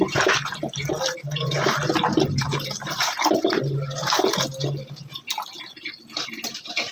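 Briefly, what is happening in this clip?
A hand squishing and kneading raw fish pieces in a wet spice marinade in a steel bowl.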